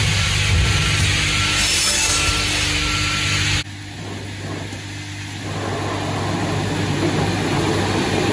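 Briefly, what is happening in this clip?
Salvamac Salvapush 2000 optimising cross-cut saw running an automatic cutting cycle. Its motors hum steadily while the pusher drives the timber through.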